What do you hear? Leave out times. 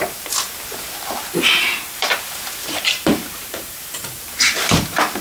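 Packaging being handled and crinkled: a run of sharp crackles, rustles and small knocks.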